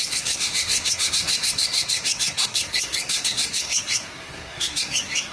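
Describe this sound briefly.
Ashy drongo (srigunting kelabu) singing steadily in long runs of rapid, high chirping notes.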